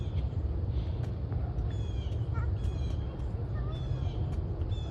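Songbirds calling outdoors: short high falling chirps repeated about once a second, a few lower chirps between them, over a steady low rumble.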